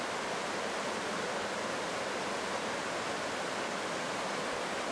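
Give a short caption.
River water rushing steadily over a shallow, stony riffle, a constant even rush of water.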